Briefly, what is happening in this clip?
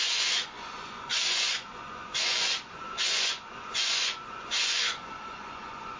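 Compressed air hissing out in a rail vehicle's cab.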